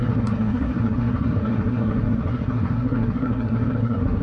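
Royal Enfield Classic 350's 349 cc single-cylinder engine running steadily as the motorcycle rides along.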